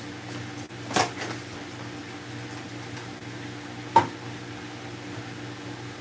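Plastic food tubs being handled on a kitchen counter: a soft knock about half a second in and a sharper single tap about three and a half seconds in, over a steady low hum.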